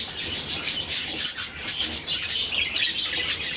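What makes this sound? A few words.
budgerigar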